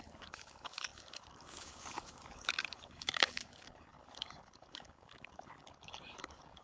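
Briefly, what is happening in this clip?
A dog crunching and chewing a dried chicken foot.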